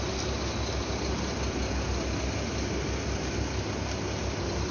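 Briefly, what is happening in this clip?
Heavy truck diesel engine idling steadily, with a low even throb.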